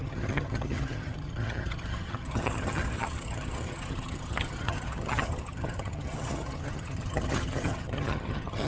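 Mountain bike rolling over a dry dirt trail: a steady rumble of tyres on the ground, with frequent clicks and rattles from the bike as it bumps over the track, and a few harder jolts.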